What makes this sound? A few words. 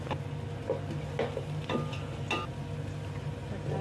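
stirring spatula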